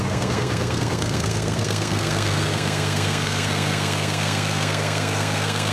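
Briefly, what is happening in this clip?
Rolls-Royce Merlin V12 aero engine running on a display stand, a loud, steady multi-toned note.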